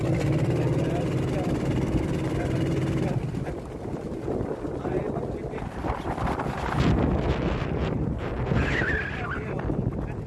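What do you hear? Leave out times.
A boat engine running steadily.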